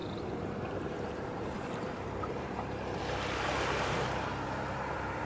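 Calm sea water lapping at the shore, with one small wave washing in louder about halfway through and then fading.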